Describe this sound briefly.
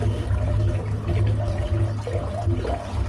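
Bathroom tap running into a sink.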